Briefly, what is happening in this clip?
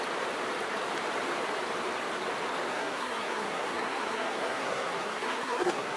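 Shallow stream running over a gravel bed: a steady, even rush of flowing water, with a few faint clicks.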